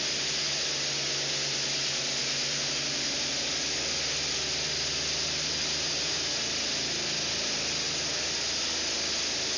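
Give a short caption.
Ride-on power trowel's engine running steadily under load as its twin rotors spin the trowel blades over fresh concrete.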